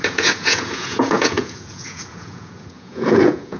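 Palette knife scraping and tapping acrylic paint: a quick run of short scrapes and clicks in the first second and a half, then one longer, louder scrape near the end.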